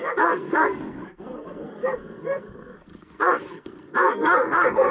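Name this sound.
dog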